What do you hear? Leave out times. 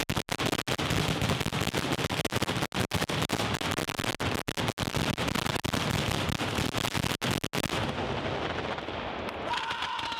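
Batteria alla bolognese.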